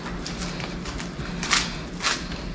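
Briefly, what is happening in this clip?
Hands pressing and patting sticky lard pie pastry flat on parchment paper, the paper crinkling and rustling in irregular short strokes.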